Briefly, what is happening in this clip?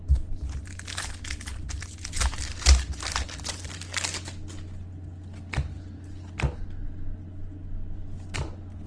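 A foil trading-card pack wrapper being torn open and crinkled, with the cards inside handled.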